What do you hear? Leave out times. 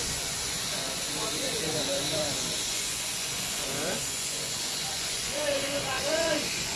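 Steady rushing hiss with faint distant voices.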